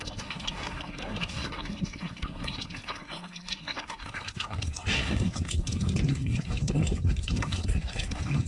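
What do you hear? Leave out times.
Engine oil trickling and dripping out of a loosened spin-on oil filter as it is unscrewed by a gloved hand, with small handling clicks.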